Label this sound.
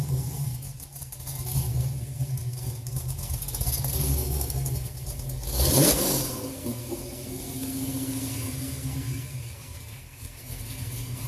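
car engine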